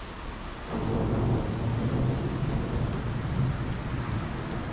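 Heavy rain pouring steadily during a thunderstorm. About a second in, a long rumble of thunder rolls in and lasts several seconds before fading.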